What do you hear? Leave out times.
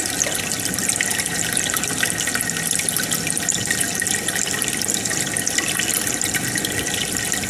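Aquarium filter and air bubbles splashing at the water's surface: a steady trickling and bubbling with many small pops.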